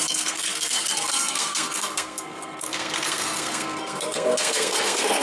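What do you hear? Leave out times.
Metal coins clinking and clattering in a coin pusher machine as coins are played into it and tumble onto the playfield, a dense run of irregular clicks throughout.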